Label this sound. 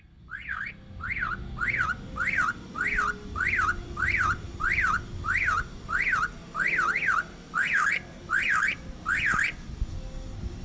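myna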